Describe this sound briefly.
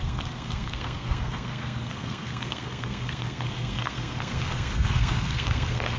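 Ford F-150 FX4 pickup engine running as the truck rolls slowly over gravel and pulls up close.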